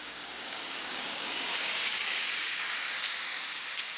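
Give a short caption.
Peugeot hatchback driving past on wet, slushy asphalt.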